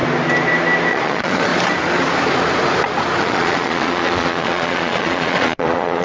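Hamilton Beach microwave oven finishing its heating cycle: its running hum stops about half a second in and it gives a short high-pitched beep. Two sharp clicks follow as the door is opened, over a steady background noise.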